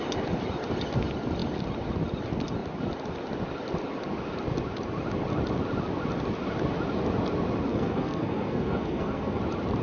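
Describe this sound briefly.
Wind buffeting the microphone over the steady wash of ocean surf on the beach.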